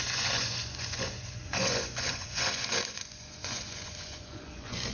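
TIG Brush electrolytic cleaning wand sizzling and crackling as its fluid-soaked tip is worked over a Porsche exhaust pipe, the phosphoric-acid solution boiling off as steam. The sizzle comes in uneven bursts and eases off from about three seconds in, then picks up again near the end.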